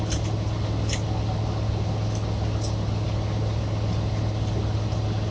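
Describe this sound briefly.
Steady low hum inside a semi truck's cab.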